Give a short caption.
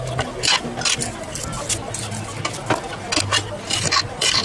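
Kitchen knife cutting an onion on a glass cutting board: about ten sharp, irregular clicks as the blade strikes the board.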